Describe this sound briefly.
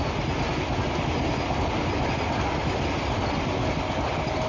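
Vande Bharat Express electric trainset sounding two long horn blasts as it approaches.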